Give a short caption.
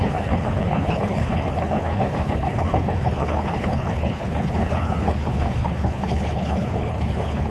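Heavy diesel engines of earthmoving machinery running steadily.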